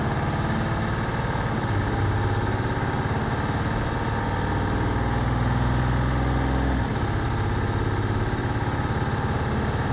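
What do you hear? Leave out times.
Bus engine running as the bus drives along, heard from inside the cabin.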